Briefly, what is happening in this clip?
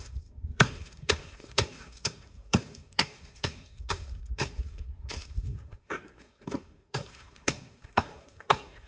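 A short-handled hatchet chopping at ice on frozen ground.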